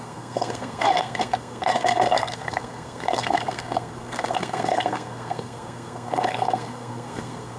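Water being sucked up through a pair of plastic novelty straw glasses, in about five short slurps spaced a second or more apart.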